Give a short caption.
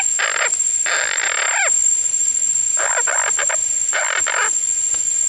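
Parakeets calling.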